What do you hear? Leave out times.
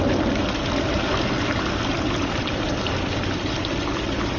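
Shallow seawater moving around the camera: a steady rushing, trickling water noise.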